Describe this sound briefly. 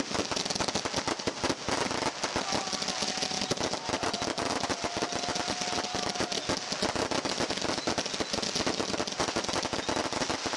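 Fireworks going off in quick succession.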